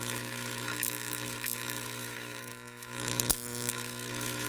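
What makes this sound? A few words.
electrical hum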